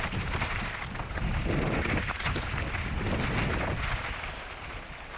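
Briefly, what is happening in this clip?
Wind buffeting the GoPro's microphone over the rolling rumble of mountain-bike tyres on loose gravel and rock, with the bike rattling and a few sharp knocks from rocks or the suspension.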